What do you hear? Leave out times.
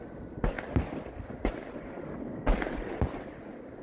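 Aerial fireworks display.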